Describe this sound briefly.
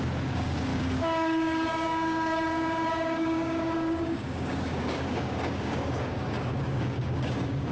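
GT22 diesel locomotive running steadily under way.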